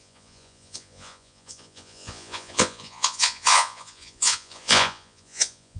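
Paper and clear sticky tape being handled and pressed down by hand: a run of short crackles and rustles, the loudest about three and a half and four and a half seconds in.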